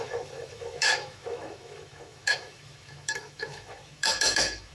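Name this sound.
pot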